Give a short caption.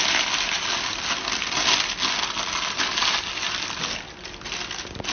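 Wax paper crinkling and rustling unevenly as it is folded and pressed down by hand over soft taffy in a metal roasting pan.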